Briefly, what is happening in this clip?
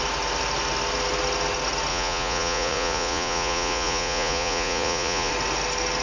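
Small wood lathe running steadily, its motor giving a constant hum with a high steady tone, while a red-lacquered rod spins against a lac stick and a polishing cloth.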